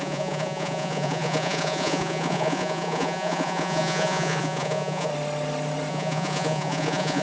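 Car's engine and road noise heard from inside the cabin while driving at a steady speed, a steady hum whose pitch drifts slightly about halfway through.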